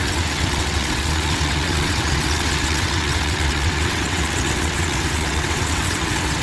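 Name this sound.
combine harvester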